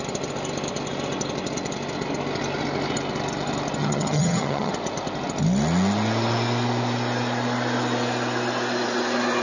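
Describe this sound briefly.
Stihl SR 420 backpack mist blower's two-stroke engine running.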